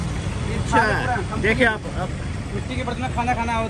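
People talking, with a steady low rumble underneath.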